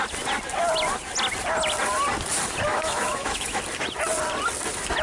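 Hunting beagles baying: a string of drawn-out, pitched yelps repeating every second or so, with short high chirps over them.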